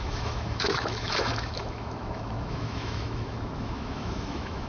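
Steady rush of flowing creek water with wind rumble on the microphone, broken by two short sharp noises about a second and a half and a second in.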